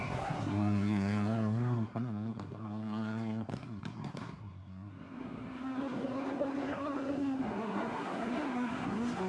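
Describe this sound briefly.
Rally cars being driven flat out on a narrow asphalt special stage, one after another. The engines rev high and drop back sharply at each gear change as the cars approach and pass close by.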